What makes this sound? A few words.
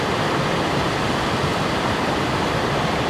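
waterfall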